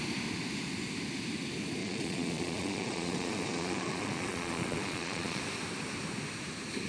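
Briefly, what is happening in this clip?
Sea surf breaking and washing up a beach.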